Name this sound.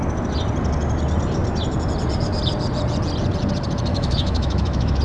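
bird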